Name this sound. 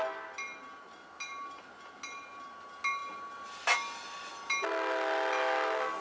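freight train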